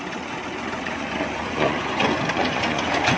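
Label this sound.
tractor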